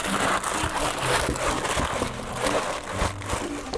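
Plastic-lined canvas bag being opened out by hand: the plastic lining crinkles and the fabric rustles softly throughout, with a few small clicks.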